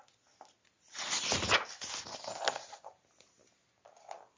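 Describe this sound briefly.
Paper pages of a book being handled and turned: a few light clicks and rustles.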